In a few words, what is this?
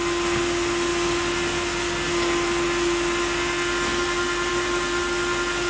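hum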